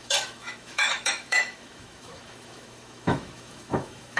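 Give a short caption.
Stainless steel cookware clinking and knocking as cooked black beans are emptied from a cup into a stockpot.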